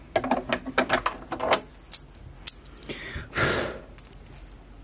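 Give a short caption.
Small clicks and metallic rattles of hands threading a sewing machine and fitting its metal bobbin case, in irregular clusters.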